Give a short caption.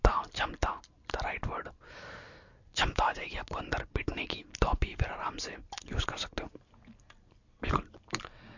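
A man whispering close to the microphone, in phrases broken by short pauses, with small sharp clicks between them.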